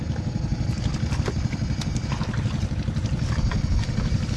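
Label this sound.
engine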